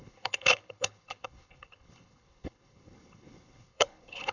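Sub-12 ft-lb air rifle: a quick run of metallic clicks as the action is cycled to load the next pellet, then a single sharp shot about four seconds in, followed by a few more clicks.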